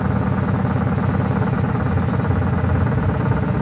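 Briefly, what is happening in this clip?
Ford Crown Victoria's 4.6-litre two-valve V8 running at a steady fast idle just after a cold start, through long-tube headers and high-flow cats with the electric exhaust cutout closed.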